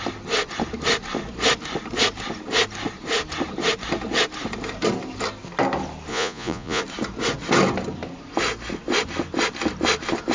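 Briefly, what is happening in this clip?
Bellows of a bee smoker pumped in quick, regular strokes to get its pine-shavings fuel burning and make smoke.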